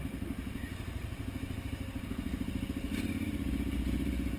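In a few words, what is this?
motorcycle engine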